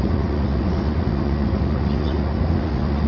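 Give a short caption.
Samsung DC inverter air conditioner's outdoor unit running during R32 refrigerant charging.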